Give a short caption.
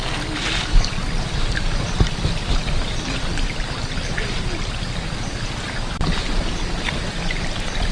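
Water splashing and trickling as chillies and a woven bamboo basket are washed by hand in a shallow pool.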